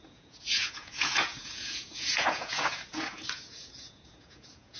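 Sheets of paper rustling and sliding in a few short bursts: a written-on sheet is taken away and a fresh blank sheet laid down on the table.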